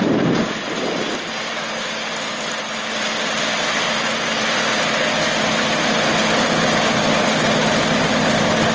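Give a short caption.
A John Deere S690 combine harvesting soybeans, its engine and threshing machinery running under load with a steady hum.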